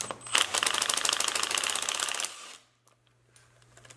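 Cordless impact driver with a 14 mm socket hammering rapidly for about two seconds, breaking loose the nut on a wiper motor's output shaft, then stopping, followed by a few light clicks.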